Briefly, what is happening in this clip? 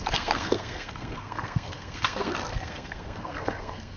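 Water and handling sounds around an inflatable packraft.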